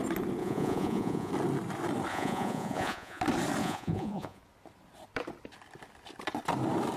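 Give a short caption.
Skateboard wheels rolling on rough asphalt in several runs of steady rumble, broken by sharp cracks and clacks of the board's tail popping, the board landing, and the board clattering onto the ground.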